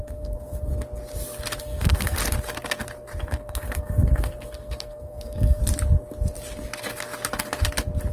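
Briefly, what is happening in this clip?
A square of origami paper being folded and creased by hand: irregular small clicks, taps and rustles as the paper is pressed and handled.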